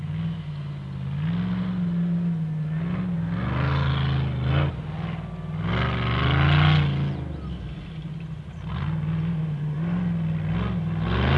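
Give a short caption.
Ultra4 off-road race car's engine revving hard and backing off again and again as it runs a dirt short course, its pitch climbing and dropping with each burst of throttle.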